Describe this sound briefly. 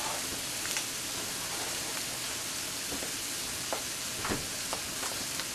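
Sausage patties and eggs sizzling steadily in frying pans.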